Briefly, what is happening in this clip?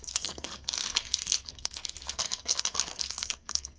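Clear cellophane lollipop wrapper crinkling as fingers work it off the stick.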